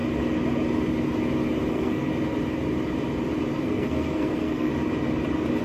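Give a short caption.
A machine running with a steady low hum, unchanging throughout.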